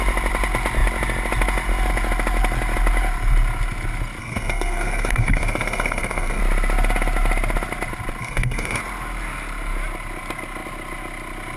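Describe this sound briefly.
Off-road motorcycle engine running at low revs while climbing a rough, rocky trail, its pitch wavering with the throttle, heard from the rider's own bike.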